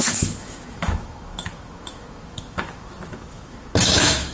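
Quick scratchy strokes of a plastic tool working at the adhesive gasket on a phone's back cover, stopping about half a second in. A few faint ticks follow, then near the end a brief scuffing rush as hands press the back cover into place.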